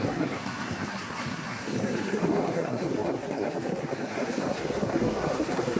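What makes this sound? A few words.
train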